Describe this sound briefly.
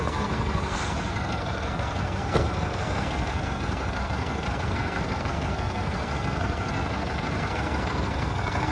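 1993 Chevrolet Kodiak dump truck's engine idling steadily.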